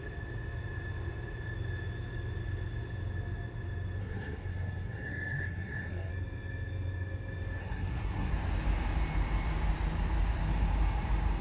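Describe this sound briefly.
Norfolk Southern freight train rolling around a sharp curve, its steel wheels squealing against the rails in several steady high tones over a low rumble.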